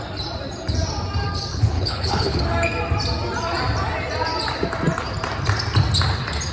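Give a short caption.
Basketball bouncing on a gym's hardwood floor amid a crowd's chatter echoing in the hall.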